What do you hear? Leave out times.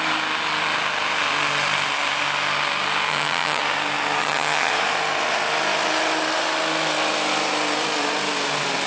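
Pulling semi's turbocharged diesel engine running at full load as it drags the sled.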